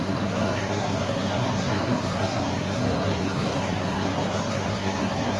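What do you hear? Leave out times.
Steady machine noise: an even hiss with a low hum under it, unchanging throughout.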